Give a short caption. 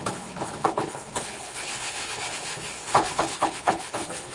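Sponge scrubbing a frying pan with multipurpose cleaning paste at the kitchen sink.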